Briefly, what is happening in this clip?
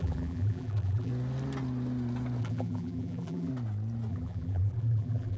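Mitsubishi Pajero's engine working under load as the 4x4 crawls over loose rocks in low speed.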